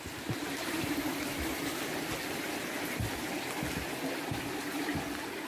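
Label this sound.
running water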